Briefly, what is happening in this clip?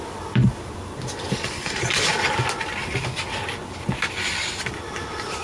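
Paper and card being handled on a craft desk: sheets rustle and slide, with a few sharp taps as a clear acrylic stamp block is moved and set down.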